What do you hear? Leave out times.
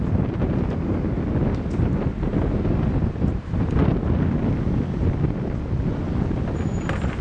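Wind buffeting the camera's microphone on the open top deck of a moving tour bus: a steady low rumble of noise, with a few brief knocks.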